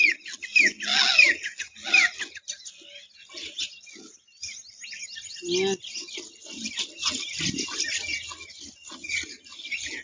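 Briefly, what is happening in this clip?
Milk squirting into a steel pail as a cow is milked by hand, a steady rhythm of short squirts.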